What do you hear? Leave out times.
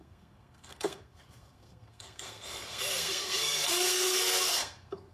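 Power drill driving a self-tapping screw into the plywood bottom of a birdhouse through a pre-drilled hole.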